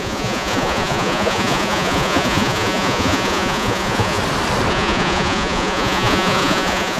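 Ocean surf breaking and washing up the sand at the waterline, a steady rush of water.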